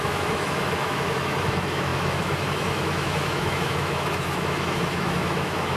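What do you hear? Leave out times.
Car engine and tyre noise heard from inside the cabin while driving on a wet, slushy road.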